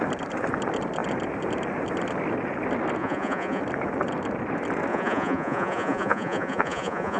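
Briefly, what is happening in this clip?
Mountain bike descending a rocky dirt singletrack: a continuous rush of tyre noise over loose stones, with the bike rattling and knocking many times as it rolls over rocks.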